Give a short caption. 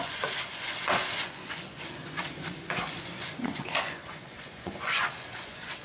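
Lean ground beef sizzling in a hot skillet while a wooden spoon stirs and breaks it up, scraping and tapping the pan in irregular strokes.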